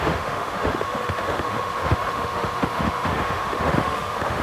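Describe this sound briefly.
Motorcycle engine and exhaust running at cruising speed, a fast rattling beat of exhaust pulses under wind buffeting the microphone, with a faint thin whine that drifts slightly in pitch.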